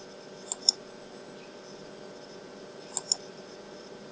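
Computer mouse clicking: two quick double clicks, one about half a second in and another about three seconds in, over a faint steady hum.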